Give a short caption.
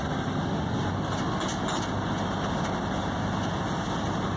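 Volvo B7RLE bus with a ZF automatic gearbox, heard from inside the passenger saloon as it drives.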